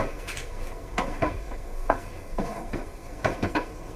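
Spatula stirring chicken and vegetables in sauce in a non-stick frying pan, making irregular clicks and knocks against the pan.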